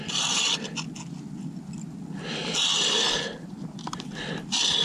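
Three short, breathy exhales from an angler straining to land a fish through the ice, the middle one the longest.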